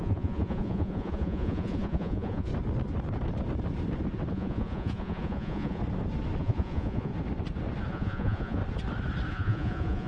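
A 390 cc go-kart engine running at speed, heard onboard under heavy wind buffeting on the camera microphone. A brief squeal, likely the tyres sliding through a corner, comes about eight seconds in.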